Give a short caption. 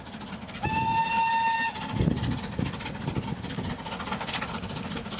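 Steam locomotive hauling a train of coaches past at speed.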